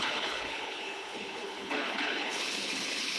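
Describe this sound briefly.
Car-workshop noise.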